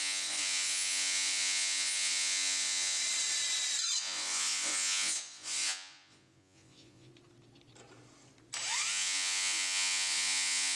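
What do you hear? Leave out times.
Power drill running in three long steady spells, with two short pauses: boring rivet holes through a steel brace plate into a snowmobile's bulkhead.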